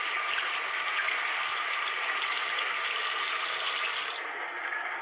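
Running water gushing steadily, easing off about four seconds in.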